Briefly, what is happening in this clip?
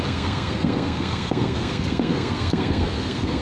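Fireworks going off: a continuous run of crackling and popping reports.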